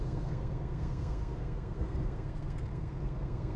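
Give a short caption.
Semi-truck running at road speed.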